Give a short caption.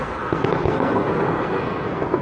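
Fireworks going off: a string of sharp bangs and pops at irregular intervals over a steady rumble of bursts.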